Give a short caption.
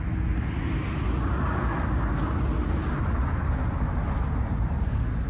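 Road traffic: a car passing by.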